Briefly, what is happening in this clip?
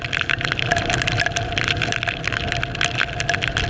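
Onboard sound of a motorcycle riding a wet dirt road in the rain: a dense, steady crackle of wind and raindrops on the camera over the running engine.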